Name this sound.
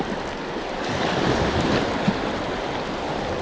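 ocean waves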